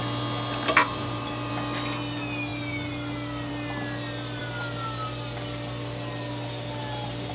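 Desktop PC hard drive spinning down at system shutdown. There is a click about a second in, then a slowly falling whine over about five seconds, over a steady hum.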